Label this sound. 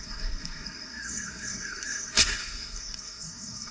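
knocks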